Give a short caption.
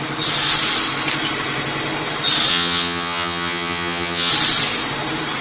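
A sharp knock.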